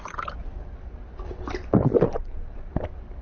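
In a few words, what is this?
liquid pouring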